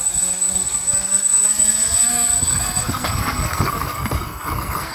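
Electric motor and propeller of a radio-controlled model plane running, a steady whine with slowly drifting pitch, growing weaker and rougher over the last couple of seconds.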